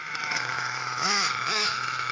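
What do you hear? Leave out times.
HPI Savage XL radio-controlled monster truck's small two-stroke engine running and being revved up and down repeatedly.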